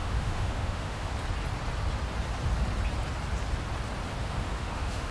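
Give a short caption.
Steady rain falling, with scattered drops ticking and a low rumble underneath.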